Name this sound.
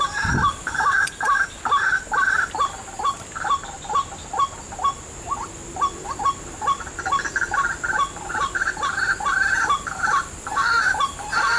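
bird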